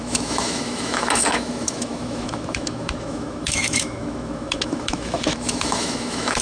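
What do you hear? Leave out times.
Scattered light clicks and taps of mobile-phone keys being pressed, with a few brief rustles of paper being handled.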